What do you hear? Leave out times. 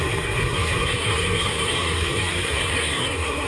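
Go-kart engine running at speed through a lap, its note rising and falling gently as the throttle changes, with heavy wind rumble on the onboard microphone.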